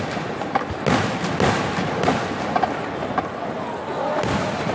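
Aerial firework shells bursting in sharp bangs: four in the first two and a half seconds, and another about four and a half seconds in.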